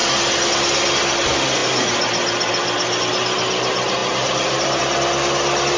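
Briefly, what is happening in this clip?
Small electric motor running steadily with a high hum.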